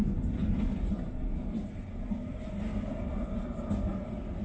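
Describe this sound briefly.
LRT Line 1 light-rail train running: a steady low rumble with a click now and then.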